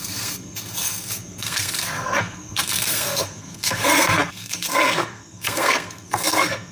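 Spring onions being peeled by hand and then chopped with a knife on a plastic cutting board: irregular tearing sounds and knocks of the blade on the board.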